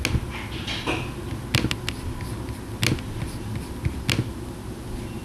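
Four sharp clicks of a computer mouse, a little over a second apart, against near silence.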